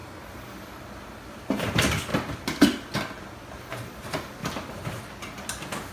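A flurry of light knocks, clicks and rustling starting about two seconds in, loudest just after it starts, then thinning to scattered taps.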